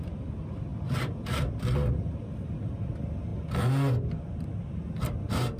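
Cordless drill driving a screw in a series of short trigger bursts, the motor whirring up and back down each time, as a capacitor's sheet-metal strap bracket is screwed to the blower housing.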